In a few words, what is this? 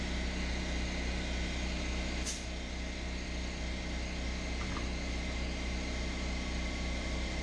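air compressor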